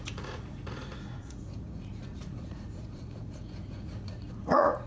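Fillet knife scratching and scraping as it cuts into a whole brown trout on a plastic cutting board, making the first cut behind the gills. One short, loud yelp near the end.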